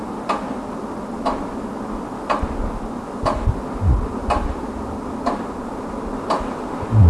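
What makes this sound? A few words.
clock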